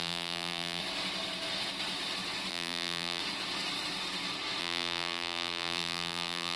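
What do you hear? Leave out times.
Table band sawmill running and ripping lengthwise through a long hardwood log slab. It is a steady rasping hiss with a constant high whine over a low hum.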